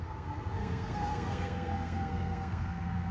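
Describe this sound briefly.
A motor vehicle's engine hum growing steadily louder as it draws near, with a faint high whine slowly dropping in pitch.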